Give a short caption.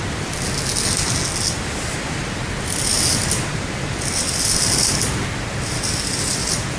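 Wade & Butcher straight razor blade scraping through three days' stubble on the neck and chin in short strokes.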